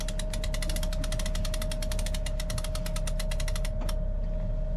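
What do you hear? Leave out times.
A sailboat's cockpit winch cranked by hand.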